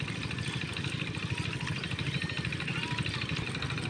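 Single-cylinder Chinese Tuber diesel engine running steadily, driving a tubewell water pump.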